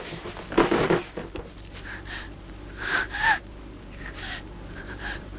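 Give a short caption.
A person's breathy gasps and short cries that slide down in pitch.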